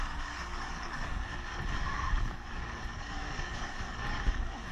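Strong wind buffeting the camera's microphone in gusts of over 60 mph, with a gusty low rumble, over the rushing hiss of water and spray under a windsurf board planing at speed.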